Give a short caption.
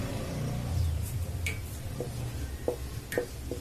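Whiteboard marker writing on a whiteboard.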